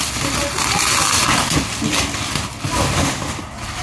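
Plastic bubble wrap crinkling and rustling as hands handle and unwrap a wrapped parcel, loudest about a second in and quieter toward the end.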